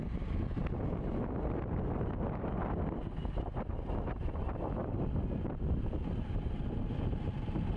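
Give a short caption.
Wind buffeting the microphone over a motorcycle's engine and tyre noise while riding at about 40 km/h, a loud steady rush heaviest in the lows.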